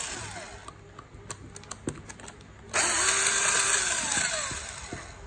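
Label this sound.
electric screwdriver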